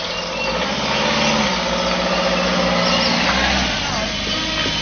Beer, Devon, UK - outside cafe/reception at Beer caves
1 June 2012, ~15:00